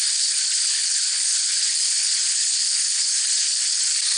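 Steam hissing steadily and evenly from a cooking pot, a loud high hiss with no breaks.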